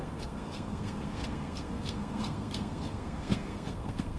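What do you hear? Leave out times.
Tint brush working bleach paste through short hair.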